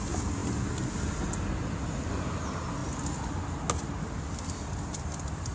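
Steady low outdoor rumble with a faint high hiss, and a few light plastic clicks and taps from the cabin air filter holder and filter being handled, the sharpest about three and a half seconds in and a few more near the end.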